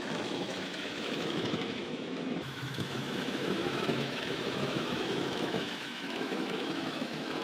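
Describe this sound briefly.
Hornby and Bachmann OO gauge model locomotives of Henry running around the layout's track: a steady hiss of the motors and wheels on the rails.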